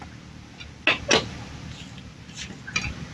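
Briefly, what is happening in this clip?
Scattered sharp metallic clicks and clinks of a T-handle wrench working the bolts that join the crankcase halves of a Yamaha Jupiter Z engine as they are tightened down.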